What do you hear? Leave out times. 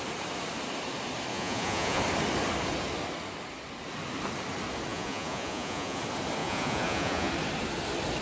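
Black Sea surf: waves washing in.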